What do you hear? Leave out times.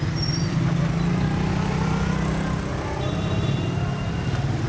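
Dense slow street traffic: motorcycles, motorcycle rickshaws and cars running close by, a steady low engine drone.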